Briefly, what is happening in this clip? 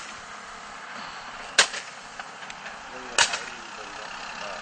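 Consumer roman candle firing single stars.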